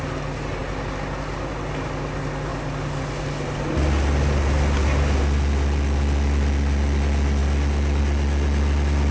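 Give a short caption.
Boat engine running steadily, heard from on board.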